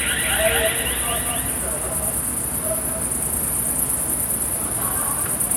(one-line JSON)
{"title": "Poznan, balcony - rarefied night air", "date": "2014-08-10 00:33:00", "description": "alarm going on and off and echoing off the vast apartment buildings around. conversation and laughs of a juvenile group among the trees. a carpet of crickets on a field in front of me. not too much traffic, sounds spreads effectively and repeats with a nice short delay. summer night - at it's peak.", "latitude": "52.46", "longitude": "16.90", "timezone": "Europe/Warsaw"}